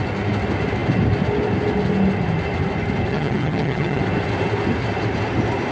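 Metal-turning lathe running, its spindle spinning a grooved pulley-like workpiece, with a steady mechanical rumble and a faint steady whine.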